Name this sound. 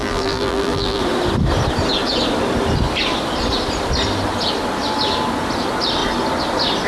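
birds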